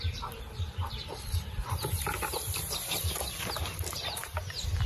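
Chickens clucking and chirping, a steady run of short, quick calls over a low rumble.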